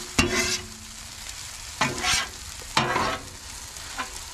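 Scrambled eggs and spinach sizzling on a Blackstone flat-top griddle while a metal spatula scrapes and turns them across the griddle top, several quick strokes over a steady sizzle.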